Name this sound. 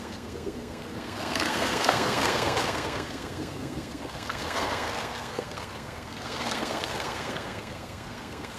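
water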